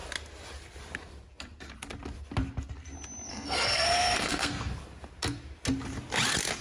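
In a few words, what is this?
cordless drill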